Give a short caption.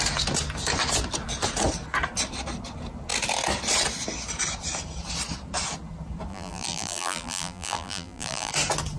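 Scissors snipping through folded white paper in short, irregular cuts, with pauses where the paper is handled and turned between cuts.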